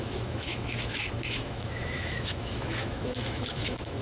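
Metal knitting needles clicking and sliding against each other, with soft rustles of wool yarn as stitches are purled, in a quick irregular rhythm. One sharp click a little past three seconds is the loudest sound. A steady low hum runs underneath.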